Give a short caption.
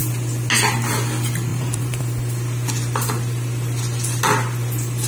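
Knife and fork cutting grilled chicken on a wooden cutting board: scattered clicks and scrapes of the metal against the board.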